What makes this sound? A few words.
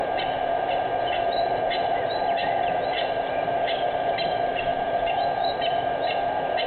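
animal calls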